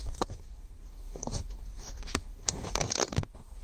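A hand rummaging in a clear plastic bag of small metal sequins: crinkling plastic and rustling sequins in several irregular bursts, the longest near the end.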